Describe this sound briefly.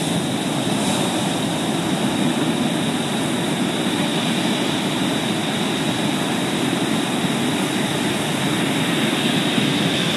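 Surf breaking on a sandy beach.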